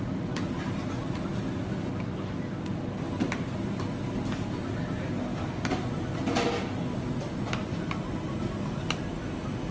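Steady low mechanical rumble of bakery equipment, with scattered sharp clicks and taps from dough being cut with a scraper and pressed out by hand on a granite counter.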